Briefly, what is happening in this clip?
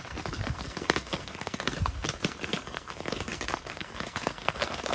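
Rain pattering on a tent's fabric shell: a dense, irregular stream of small taps.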